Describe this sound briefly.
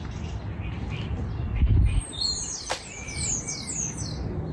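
Garden birds chirping and singing.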